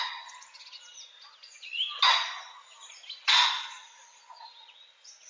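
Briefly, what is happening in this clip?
Pheasant calling.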